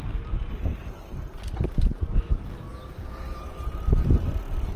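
Wind buffeting the microphone while riding a bicycle along a paved road, a low rumble with louder gusts about one and a half seconds in and again near the end.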